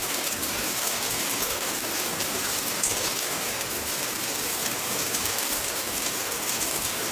Herserange, France - Rain symphony - III - Presto
This is a one hour sound of the rain onto the gigantic roofs of an abandoned factory. This warehouse is the Herserange wire drawing plant, located in Lorraine, France. It has been in a state of abandonment for 20 years. In 1965, Longwy area was the lifeblood of 26,000 steelmakers. Today, absolutely everything is dead. Areas are devastated, gloomy and morbid.
Fortunately, I had the opportunity to make a poetic visit, since I had the rare and precious opportunity to record the rain in all its forms. The gigantic hangar offers a very large subject, with many roof waterproofing defects.
I made two albums of this place : a one-hour continuity of rain sound (the concerto) and a one-hour compilation of various rain sounds (the symphony). Here is the sound of the symphony.
III - Presto